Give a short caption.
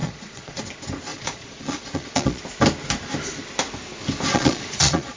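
Irregular plastic clicks and knocks as the back cover of a Nokia Lumia 820 is pressed at the corner and prised off the phone body.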